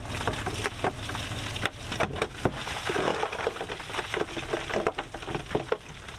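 Stone crunching, cracking and clattering under a Komatsu D31A bulldozer's blade, heard as a rapid, irregular run of sharp clicks and knocks over a low, steady diesel hum.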